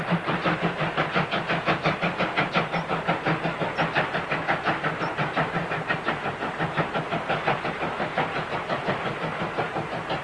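Steam locomotive hauling a train, its exhaust chuffing in a steady rhythm of about four beats a second, easing a little near the end.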